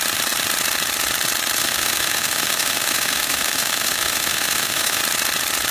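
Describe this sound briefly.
Canon EOS-1D X Mark II DSLR firing a continuous high-speed burst: its mirror and shutter cycle as a fast, even, unbroken mechanical clatter.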